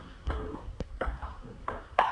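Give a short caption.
Table tennis rally: the plastic ball clicks off the bats, one of them faced with a short-pimpled forehand rubber, and bounces on the table in quick, irregular succession. The play is pushes and attacking openings.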